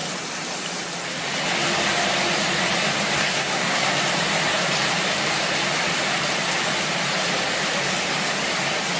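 Heavy monsoon rain pouring down in a steady hiss, growing louder about a second in.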